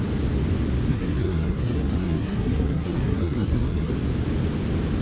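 Steady rushing of a fast river, with wind rumbling on the microphone.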